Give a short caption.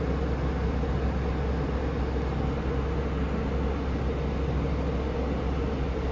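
Steady drone inside a passenger aircraft cabin in flight: engine and airflow noise, heaviest in a deep low hum, unchanging throughout.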